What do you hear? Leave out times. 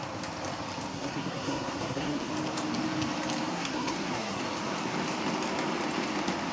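Model railway locomotive and a rake of wagons running along the layout's track.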